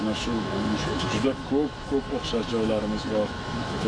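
Speech: a person talking in conversation, over outdoor background noise and a faint steady tone.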